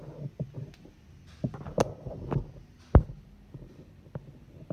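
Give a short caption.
Handling noise from the HP laser printer being grabbed and moved.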